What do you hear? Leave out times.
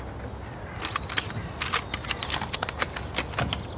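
Earth being shovelled into a grave.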